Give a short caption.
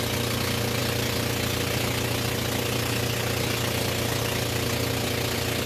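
Wooden motor boat's engine running steadily under way, with a constant rush of wind and water over it.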